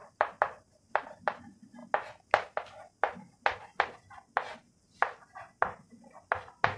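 Chalk writing on a chalkboard: an uneven run of short taps and scratchy strokes as letters are written out, with brief pauses between words.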